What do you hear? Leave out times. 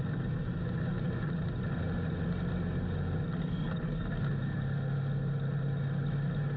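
Dirt-track race car engine at racing speed, heard from inside the cockpit.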